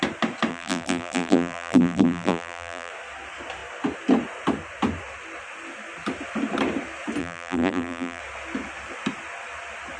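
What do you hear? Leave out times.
Repeated sharp hammer taps on the lead posts and cover of a tubular battery being assembled. They come in quick runs of several strikes with short pauses between.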